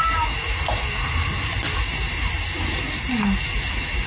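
Night insect chorus: a steady high trill pulsing evenly, about four times a second. There are a few faint clicks of utensils.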